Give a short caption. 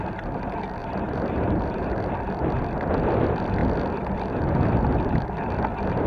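Mountain bike riding along a paved road: a steady rush of wind noise on the action camera's microphone mixed with tyre and road noise and the odd click or rattle.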